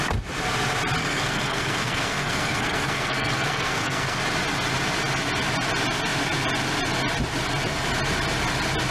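A steady mechanical hum with a hiss over it, like a running motor or fan, broken by a dull thump about a third of a second in and another about seven seconds in.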